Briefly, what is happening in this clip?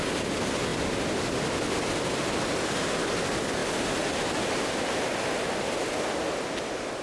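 Ocean waves breaking beside a rock jetty and washing up the beach, with no tone to it, in two long surges.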